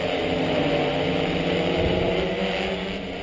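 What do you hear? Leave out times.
Tarot T960 hexacopter's six electric motors and propellers humming in flight, several tones drifting up and down in pitch as the motor speeds change.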